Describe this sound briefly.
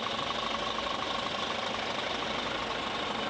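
Scania R400 truck's diesel engine idling steadily.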